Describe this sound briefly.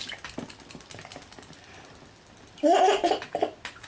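Light plastic clicks and taps as small toy robotic fish are handled at a glass bowl of water.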